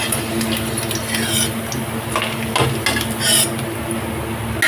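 Steel kitchen utensils clinking and knocking against a steel bowl and pan in short scattered clicks, with one louder clatter near the end, over a low steady hum.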